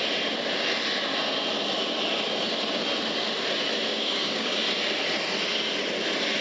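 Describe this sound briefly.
Boeing 777-300ER's twin GE90-115B turbofan engines running at taxi power as the airliner taxis.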